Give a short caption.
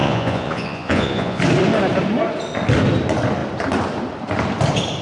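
Handballs repeatedly bouncing and thudding on a wooden sports-hall floor as players dribble, pass and shoot, with indistinct shouts and chatter from the players ringing in the large hall.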